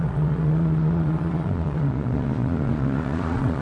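BMW E30's engine running at steady revs while driving, heard inside the cabin; its pitch drops a little about two seconds in.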